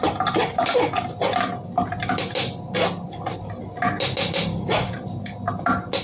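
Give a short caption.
Metal spoon scraping and clinking against a stainless-steel mesh strainer as blended spinach pulp is pressed through it. The scrapes and clinks come irregularly throughout, some with a short metallic ring.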